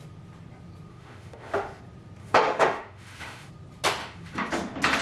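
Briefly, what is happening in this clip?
Household items being handled and put away.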